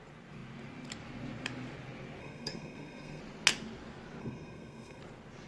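Handling of a watch bracelet link-removal tool as its screw handle is turned to press a pin out of a stainless steel bracelet link: a few light clicks, then one sharp click about three and a half seconds in.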